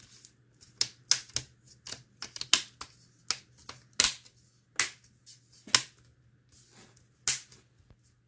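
Plastic retaining clips of a ThinkPad X240's screen bezel snapping into place as the bezel is pressed back onto the lid: about ten sharp clicks at irregular intervals. Each click is a clip seating, the sign that the bezel is going back in properly.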